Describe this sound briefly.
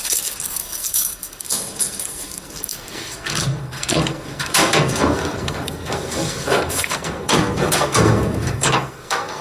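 Keys and a padlock being worked on a metal door's hasp: a run of metallic clicks and rattles.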